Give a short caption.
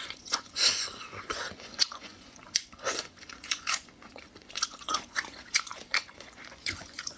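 Person biting into and chewing a sauced shrimp.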